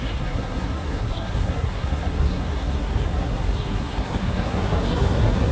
Matthesstr., Treptow, Berlin - wind in birches, traffic hum, ambience
corner Beermannstr. / Matthesstr., training venue for dogs, seemingly closed. wind in birch trees, traffic hum. this area will loose ground in favour of the planned A100 motorway.
Sonic exploration of areas affected by the planned federal motorway A100, Berlin.
(SD702, Audio Technica BP4025)
Berlin, Deutschland, European Union, 17 May 2013, 14:55